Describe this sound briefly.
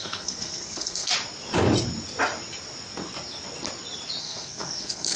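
A few scattered knocks and rustles around wooden, wire-mesh rabbit cages.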